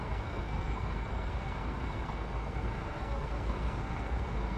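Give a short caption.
Heavy diesel engine of an earthmoving machine running steadily under working load, its pitch rising and falling gently.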